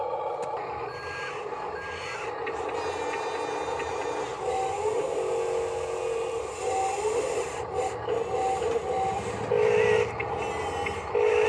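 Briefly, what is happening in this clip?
Small electric motors and gearboxes of RC construction models whining in short, irregular bursts as the controls are worked.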